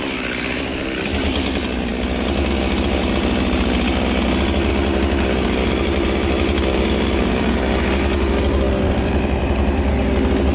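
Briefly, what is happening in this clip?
Gas chainsaw cutting through a pine trunk.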